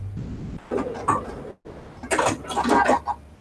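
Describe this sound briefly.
Domestic electric sewing machine stitching through a quilt block.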